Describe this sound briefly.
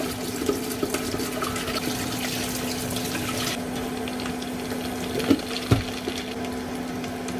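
Kitchen tap running steadily into a stainless steel sink while dishes are washed, with clinks of crockery and a couple of sharp knocks.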